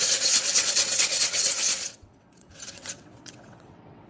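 A glass bowl of small tiles and paper slips is shaken, with a loud, dense rattle for about two seconds. A few fainter rattles follow as a slip is picked out.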